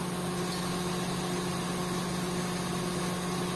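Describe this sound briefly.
Mobile crane's diesel engine running steadily at a constant speed.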